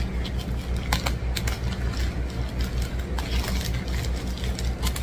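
A plastic mailer packet being cut and picked open with a small hand tool: scattered light clicks and crinkles. A steady low hum runs underneath.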